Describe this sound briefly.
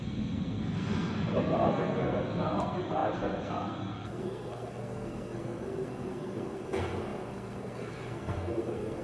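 Indistinct voices of people talking in a workshop, over a steady background hum.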